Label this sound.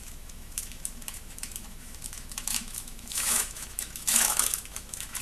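foil wrapper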